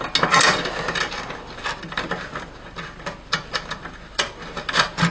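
Irregular light clicks and taps of small hardware and 3D-printed brackets being fitted by hand to an electric radiator fan.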